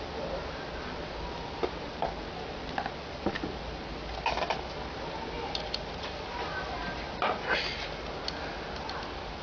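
Light plastic clicks and taps as a glasses-type watch repair magnifier is handled and its loupes and hinged mounts are moved: about a dozen scattered clicks, the sharpest about four and seven seconds in.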